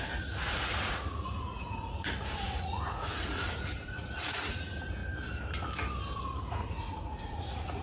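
Noodles being slurped in short noisy pulls, loudest about three and four seconds in. Behind them a faint siren wails, sliding slowly down and up in pitch.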